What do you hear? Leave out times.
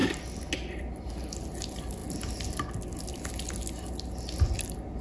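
A hand rubbing seasoning paste into raw steak in a glass baking dish.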